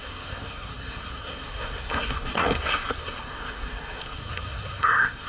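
Two short crow caws near the end over quiet outdoor background, with a single sharp click about halfway through.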